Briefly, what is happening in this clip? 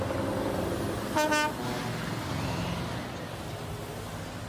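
Scania semi-truck hauling a container trailer, its engine running steadily and slowly getting quieter as it pulls away.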